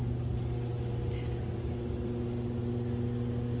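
A steady low hum with a few higher constant tones over it, unchanging throughout, like a motor or electrical equipment running.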